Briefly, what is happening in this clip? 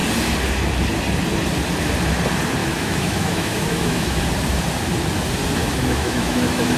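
Bellagio fountain water jets spraying and splashing back into the lake, a steady rushing hiss under a low rumble of wind on the microphone.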